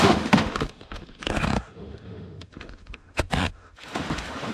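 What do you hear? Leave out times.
A hooked tarpon thrashing at the surface beside a boat, splashing water in irregular bursts.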